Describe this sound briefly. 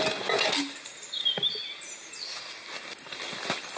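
Rummaging in a canvas backpack and pulling gear out: rustling of the bag and cloth in irregular bursts.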